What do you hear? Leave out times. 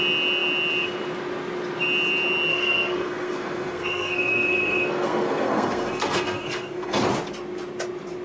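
Door-closing warning of a SkyTrain suspended-monorail car.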